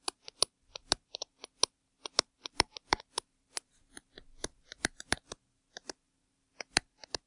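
Stylus tapping and scratching on a drawing tablet while handwriting words: a faint run of sharp, irregular clicks, several a second, with a short lull about five and a half seconds in, over a faint steady hum.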